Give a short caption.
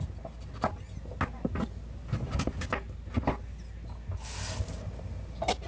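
Cleaver chopping sweet potato and potato on a wooden cutting board: irregular sharp knocks as the blade strikes the board, about a dozen in all.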